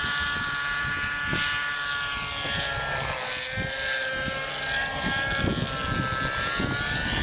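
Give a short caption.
Thunder Tiger Raptor 50 SE radio-controlled helicopter in flight: its TT 53 glow-fuel engine and rotors running, the engine's pitch rising and dipping again and again as it is thrown through manoeuvres.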